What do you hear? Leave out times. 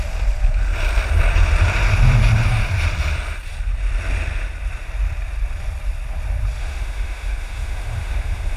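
Wind buffeting a pole-mounted GoPro during a snowboard run, over the hiss and scrape of the board sliding on groomed snow, which swells now and then.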